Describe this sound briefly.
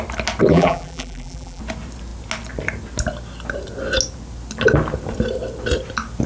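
Close-miked mouth sounds of eating whipped cream and Nutella off a spoon, with sharp wet clicks.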